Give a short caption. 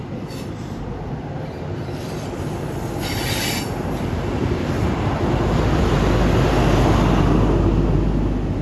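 A Pullman charter train passing.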